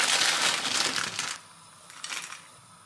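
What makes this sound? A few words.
pasta pouring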